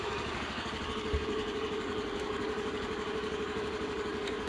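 Honda Activa 125 scooter's single-cylinder four-stroke engine idling steadily.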